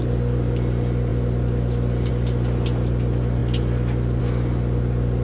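Maytag top-load washer with a direct-drive impeller running at the start of its wash cycle: a steady low electrical hum from the motor with a few faint light ticks.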